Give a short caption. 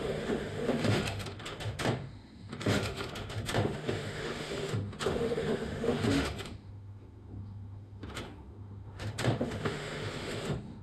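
Philips CD 160 CD player being worked by hand: a series of sharp clicks from its front-panel buttons and mechanism, with several stretches of mechanical whirring as the disc drawer opens and closes and the player handles the disc.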